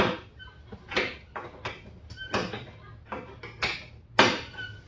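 A rusted nut being turned off with a hand wrench, shearing through its cotter pin. It makes a string of short gritty metal scrapes with faint squeaks, a few to the second, then a single loud metal clank near the end.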